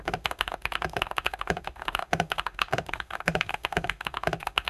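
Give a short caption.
Fast, continuous typing on a TM680 mechanical keyboard with factory-lubed Gateron Milky Yellow Pro linear switches on a steel plate, fitted with PE foam, the tempest mod and case foam.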